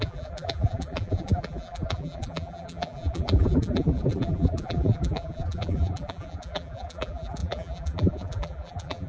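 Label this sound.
jump rope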